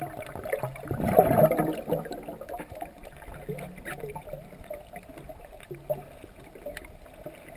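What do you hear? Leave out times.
Muffled underwater water noise heard through a GoPro's waterproof housing: sloshing and bubbling.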